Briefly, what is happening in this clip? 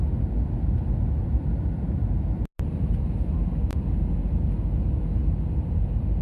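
Steady low drone of airliner cabin noise in flight, the engines and rushing air heard from a window seat on the descent.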